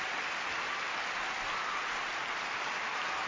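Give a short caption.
Concert audience applauding steadily.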